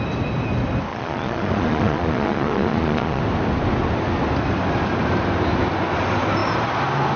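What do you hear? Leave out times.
City street traffic: a steady rumble of engines and road noise.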